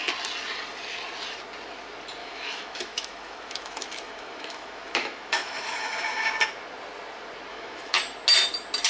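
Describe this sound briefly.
Kitchen utensils clinking and scraping against glass canning jars and a pot as tomato sauce is ladled into jars.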